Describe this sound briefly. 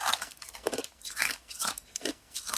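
Crushed ice being bitten and chewed, close up.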